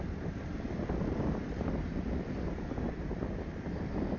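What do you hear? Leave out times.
Wind rushing and buffeting on the microphone over a low vehicle rumble while moving along a road.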